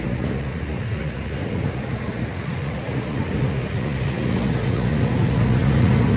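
Outdoor traffic noise with a steady low engine hum from a motor vehicle, growing louder over the last couple of seconds.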